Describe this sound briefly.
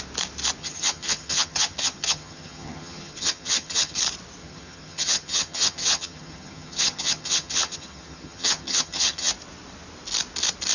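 Fast scrubbing strokes on small parts of an Abu Garcia Ambassadeur 5500 DA baitcasting reel being cleaned after disassembly.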